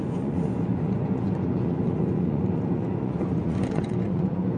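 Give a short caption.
Inside a medium-size route bus under way: a steady engine drone and road noise.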